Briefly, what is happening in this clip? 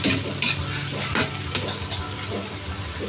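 Pork intestines sizzling as they stir-fry in an aluminium wok.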